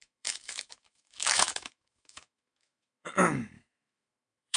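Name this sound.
card pack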